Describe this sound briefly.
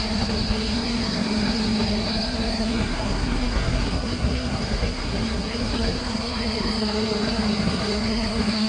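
3DR Iris+ quadcopter's electric motors and propellers running steadily in flight, recorded from the drone itself: a constant multi-tone whine over a rough rumble of wind on the microphone.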